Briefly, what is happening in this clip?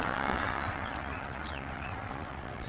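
Street traffic.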